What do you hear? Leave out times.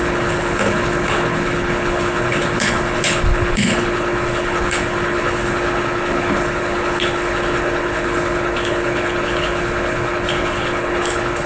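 Scattered small clicks and taps of a Nikon D7100 DSLR body being handled.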